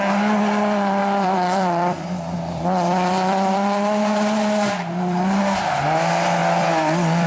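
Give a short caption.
BMW E46 3 Series coupe's engine revving hard on a slalom run, its pitch rising and falling with throttle and gear changes, with some tyre squeal in the turns.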